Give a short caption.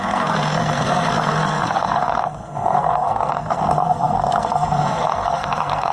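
Electric drill in a homemade drill stand boring a hole through a PVC pipe end cap. The motor hums.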